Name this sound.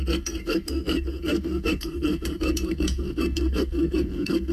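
hand saw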